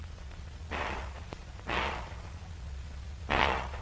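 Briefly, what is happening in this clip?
Two double shots from M1911 .45 ACP pistols.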